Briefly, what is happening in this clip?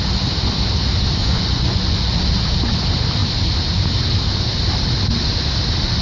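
Steady high chirring of insects, over a low uneven rumble on the microphone and a few faint clicks.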